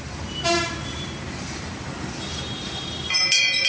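A short horn-like toot about a second in, over a low background rumble. Near the end a brass temple bell starts ringing loudly, struck rapidly again and again.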